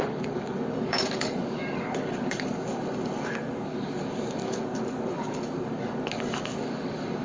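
Glass spice jar being opened and a measuring spoon scooping from it: scattered sharp clicks and taps of the plastic lid and the spoon against the glass, with a cluster about one and a half seconds in and a pair near the end, over a steady low hum.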